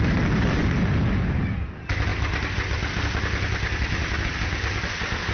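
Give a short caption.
A batteria: a long chain of firecrackers laid along the street, going off in rapid, unbroken succession as one dense, very loud crackle of bangs.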